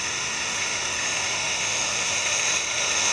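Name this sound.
car engine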